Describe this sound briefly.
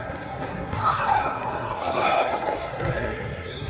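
Basketball bouncing on a hardwood gym floor during a game, with many short knocks, and players' voices calling out. The sound echoes around a large gym hall.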